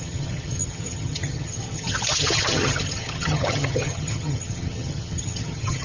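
Small boat engine running with a steady low hum, under a constant thin high whine. Short splashy bursts come about one and a half seconds in and again near the end as a hooked sambilang catfish is played to the boat.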